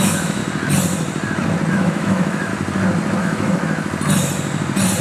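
Drums played in a fast, steady rhythm to accompany a Tharu sakhiya dance. Two pairs of bright, hissing crashes ring out over them, one pair about half a second to half a second in and another near the end.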